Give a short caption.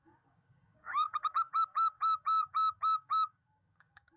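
Female zebra dove (perkutut) calling to a male.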